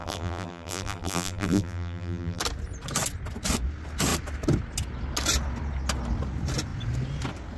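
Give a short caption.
Sharp, irregular metal clanks and clinks from sheet-metal panels, screws and tools being handled while an air-conditioning unit is dismantled.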